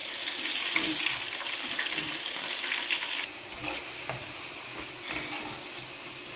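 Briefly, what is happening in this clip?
Besan (gram-flour) pakoras deep-frying in medium-hot oil: a steady sizzle with scattered crackles and a few light knocks.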